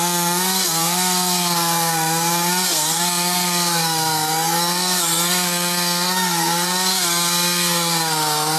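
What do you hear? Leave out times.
Chainsaw running at full throttle while cutting through wood.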